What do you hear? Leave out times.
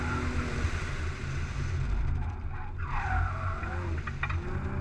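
Nissan 350Z's 3.5-litre V6 revving up and down as the car is driven hard through an autocross course.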